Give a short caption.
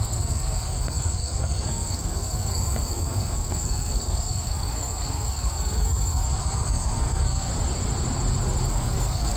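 Steady chorus of insects, a continuous high-pitched trill.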